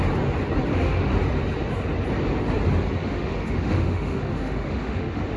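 R160 subway car running at speed through a tunnel, heard from inside the car: a steady, loud noise of wheels on rails, heaviest in the low end.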